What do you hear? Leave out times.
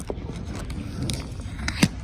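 Thin plastic film crackling and crinkling as fingers pick and peel it off a car's trim, with scattered sharp clicks.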